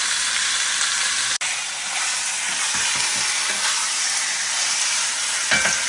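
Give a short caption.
Raw chicken sizzling as it fries in red curry paste and a little coconut milk, being stirred, with a few sharp clinks of the stirring utensil against the pan.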